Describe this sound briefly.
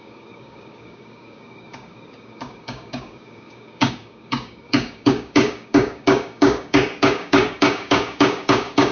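Hammer striking a sheet-metal seat strainer being fitted over a saddle tree.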